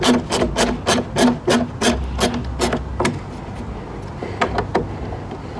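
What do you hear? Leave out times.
Hand screwdriver driving screws into the plywood slats of a wooden record crate, in runs of quick, evenly spaced clicks with some rubbing of metal on wood.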